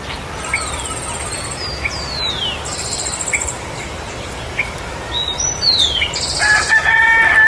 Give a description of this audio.
Suburban farm with a warm climate of around 20 degrees Celsius, Peñitas village in the municipality of Puente Nacional, Santander, Colombia. With abundant flora and fauna, national road Bogota- Bucaramanga, with transit to the Atlantic coast being a life of heavy traffic and airway. There are domestic animals because it is a populated environment.